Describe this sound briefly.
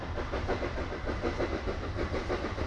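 LNER Gresley A3 Pacific 60103 Flying Scotsman, a three-cylinder steam locomotive, working hard as it approaches with a train.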